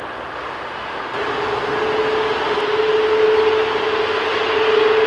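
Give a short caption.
An Airbus A380's four Rolls-Royce Trent 970 turbofans running at take-off power during the take-off roll.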